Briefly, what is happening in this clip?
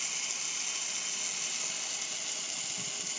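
A steady hiss of water spraying onto a gas grill, splashing off its lid and control panel and pouring onto the concrete.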